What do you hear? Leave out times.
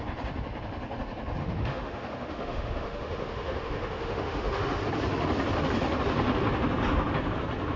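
A train passing close by: the Cockerill 2, a 1926 vertical-boiler steam locomotive, with its vintage passenger carriages, wheels clicking over the rail joints.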